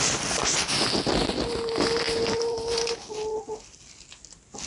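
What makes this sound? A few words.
chicken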